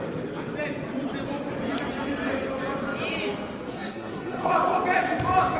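Indistinct voices and chatter echoing in a large hall, with one voice coming up louder near the end.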